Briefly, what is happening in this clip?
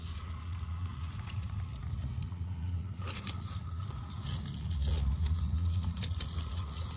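Small-scale HobbyPlus CR18-P Evo Pro RC rock crawler's electric motor and gearbox whirring as it crawls over boulders.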